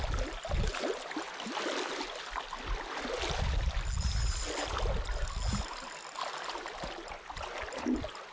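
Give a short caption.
Water lapping and gurgling.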